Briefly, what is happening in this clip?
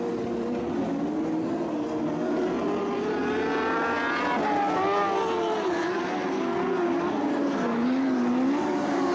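Several winged lightning sprint cars racing, their engines revving together. Their pitches repeatedly climb and drop as the cars accelerate down the straights and back off into the turns, with a few high rising whines standing out as cars pass close.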